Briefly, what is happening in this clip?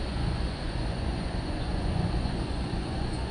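Griffon 12000TD hovercraft running on its pad, its engines and ducted fans making a steady rumble with a continuous high whine.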